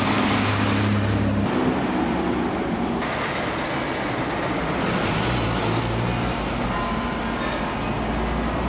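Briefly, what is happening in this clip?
Vintage cars driving slowly past on a cobbled street: engines running low with tyre noise over the stones.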